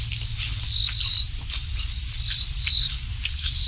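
A small creature's short, high chirp repeating about every second and a half, with scattered faint clicks over a low steady rumble.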